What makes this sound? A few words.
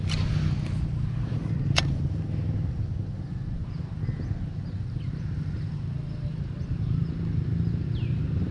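rumble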